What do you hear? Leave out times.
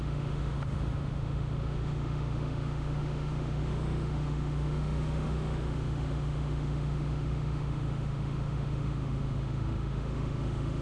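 Motor vehicle engine running steadily at constant revs, an even low drone that holds the same pitch throughout.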